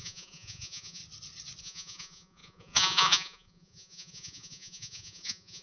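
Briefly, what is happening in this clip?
Bristle brushes scrubbing a finned metal part in soapy water in a metal basin, a steady rubbing with a couple of louder scrapes.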